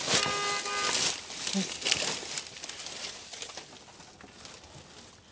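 Rummaging through junk in a dumpster: rustling and knocking of boxes, bags and household items being shifted. A short steady pitched tone comes about half a second in. The handling dies down over the last couple of seconds.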